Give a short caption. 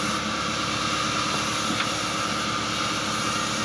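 Sawmill band saw running steadily while acacia logs are fed through it, a constant high whine over the machine's drone.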